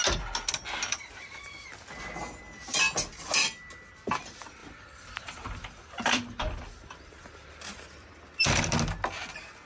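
Knocks and thuds on a JCB 3DX backhoe loader's cab as the operator climbs in, sits down and handles the cab door: a cluster of knocks at the start, two sharp ones about three seconds in, another about six seconds in, and the heaviest thump near the end.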